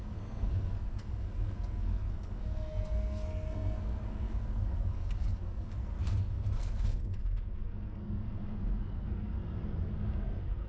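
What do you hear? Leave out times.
Heavy diesel engine of logging equipment running steadily with a deep, even rumble.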